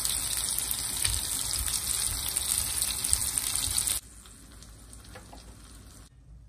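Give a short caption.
Eggs and sliced vegetables frying in olive oil in a pan.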